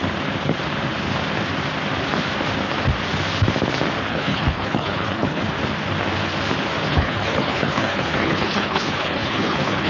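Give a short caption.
Steady hiss with scattered crackles and pops, the surface noise of an old optical film soundtrack, with no dialogue over it.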